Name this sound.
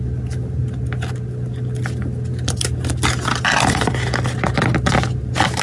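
plastic packaging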